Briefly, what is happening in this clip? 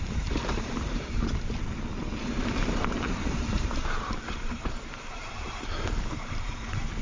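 Mountain bike riding fast down a rocky trail: steady wind on the microphone and tyre rumble, with frequent short knocks and rattles from the bike over rocks and roots.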